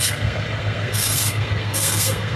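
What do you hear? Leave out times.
Aerosol can of penetrating lubricant sprayed into a car's power-mirror folding mechanism in a series of short hissing squirts.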